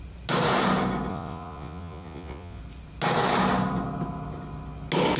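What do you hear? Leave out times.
Impact wrench hammering in five bursts on the rusted bolts holding together the front spindle assembly of a 1968 AMC Javelin.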